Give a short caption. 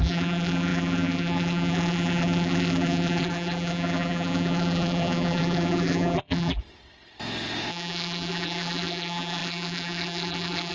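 Riding lawn mower engine running steadily under load while it pulls a weighted disc harrow through dirt.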